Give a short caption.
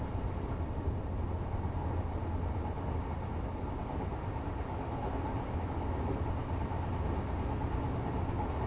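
Running noise of an Odakyu 8000 series electric train motor car, heard from on board: a steady low rumble of wheels and car body on the rails. There is no rising or falling motor whine.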